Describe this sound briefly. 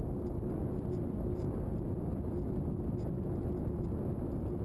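Wind buffeting the microphone of a bicycle-mounted camera, together with bicycle tyres rolling on asphalt: a loud, steady rushing noise with a constant low hum underneath.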